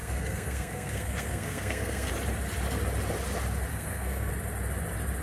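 Dogs wading through a shallow river, water sloshing and splashing around their legs, under a steady low rumble.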